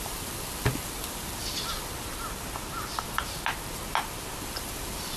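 Ice clinking against a drinking glass as the drink is tilted: a dull knock about half a second in, then three or four sharp, ringing clinks a little past the middle.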